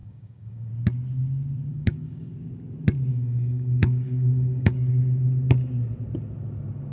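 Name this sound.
basketball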